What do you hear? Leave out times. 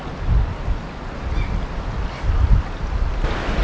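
Small stream trickling over rock while a plastic bottle is filled from it.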